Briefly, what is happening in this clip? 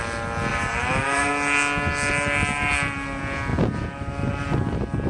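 Radio-controlled model airplane engine running in flight.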